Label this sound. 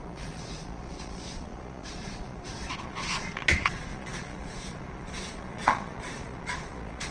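broom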